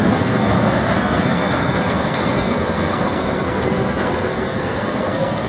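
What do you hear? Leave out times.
Freight train of covered sliding-wall wagons rolling past with a steady rumble of wheels on rail.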